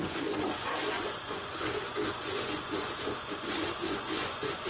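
A stick of chalk scratching along the edge of a cardboard template onto jute seat webbing, in a run of short strokes as a reference line is marked.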